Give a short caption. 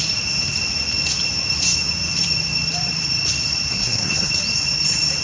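Steady high-pitched insect call, one unbroken tone, over a low rumble, with scattered faint ticks.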